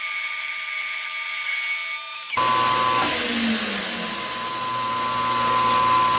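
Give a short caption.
Milling machine taking a heavy roughing cut in 1144 stress-proof steel with a roughing end mill: a steady, high-pitched machine whine with several held tones.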